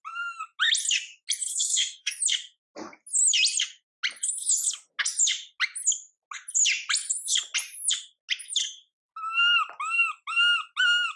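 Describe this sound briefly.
Baby macaque crying in distress: runs of four or five short, arched, high whimpering calls alternate over and over with longer, harsher high-pitched screams.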